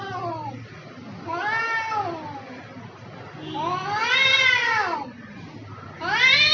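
Domestic cats in a standoff, yowling: three long drawn-out yowls that rise and then fall in pitch, the last one the loudest, after the fading end of an earlier yowl.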